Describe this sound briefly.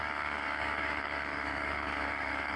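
Paramotor engine running steadily in flight, its pitch sagging and recovering slightly a few times.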